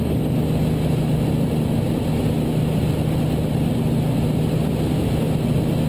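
Steady drone of an Ikarus C42 microlight's engine and propeller in level flight, heard through the pilot's headset feed as an even low hum.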